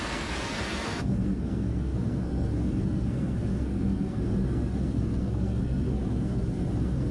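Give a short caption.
Steady drone of a C-130H's four turboprop engines in flight. It opens as a loud rushing of wind and engine noise with the rear cargo ramp open.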